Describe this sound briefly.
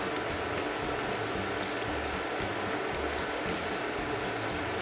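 Hot oil sizzling steadily as a round sticky-rice cake (xôi chiên phồng) deep-fries and begins to puff up.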